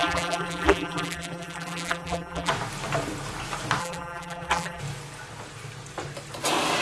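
Water splashing and dripping as a baby monkey is handled and washed in a plastic basin, many small splashes that thin out over several seconds. About six and a half seconds in, a tap is turned on and water runs steadily into the basin.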